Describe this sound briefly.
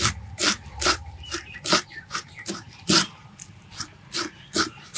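Kitchen knife chopping mukunuwenna greens on a wooden board.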